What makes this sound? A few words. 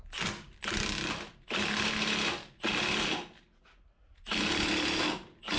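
impact wrench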